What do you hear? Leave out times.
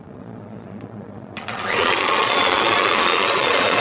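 Handheld electric mixer with twin beaters running in a bowl of butter, egg yolk and sugar batter.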